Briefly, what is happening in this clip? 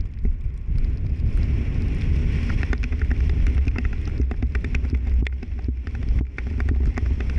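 Wind buffeting a helmet camera's microphone on a fast downhill run, with the hiss and crackle of fresh powder snow under the rider's gear.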